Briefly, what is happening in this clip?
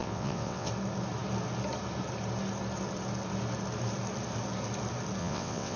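Marinated duck meat sizzling on a hot tabletop barbecue grill, with frequent sharp crackles and pops over a steady low hum.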